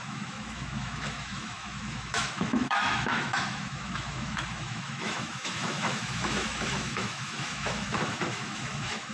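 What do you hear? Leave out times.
A cooking utensil clinking and scraping against a pan and pot in a run of sharp knocks.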